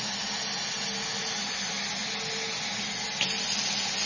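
Kitchen tap running steadily, filling a glass measuring cup with warm water, with a single light click about three and a half seconds in.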